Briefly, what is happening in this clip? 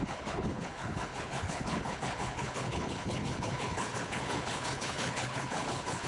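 Steam locomotive working a passenger train, its exhaust and wheel clatter running throughout. It sounds two long blasts of its multi-note chime whistle.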